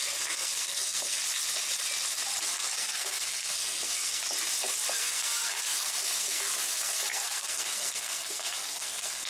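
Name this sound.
frying food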